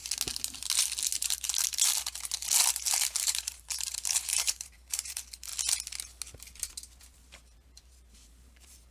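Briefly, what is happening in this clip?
A trading-card pack's plastic wrapper being torn open and crinkled as the cards are taken out.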